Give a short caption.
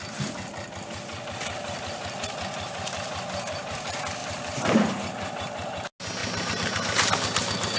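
An engine running steadily at idle.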